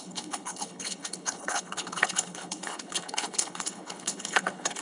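Quick, irregular light clicks and scrapes of metal threads as a loosened NOx sensor is wound out of its threaded boss in a diesel exhaust pipe by hand, its wire rubbing as it is turned with it.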